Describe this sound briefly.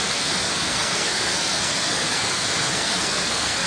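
Mountain-stream waterfalls spilling over rock ledges and boulders into pools: a steady rush of falling water.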